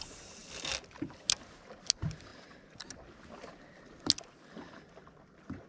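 Scattered sharp clicks and light knocks, about half a dozen, the loudest one about four seconds in, as a spinning rod and reel are handled and reeled on a bass boat deck. Under them runs a faint hiss of wind and water.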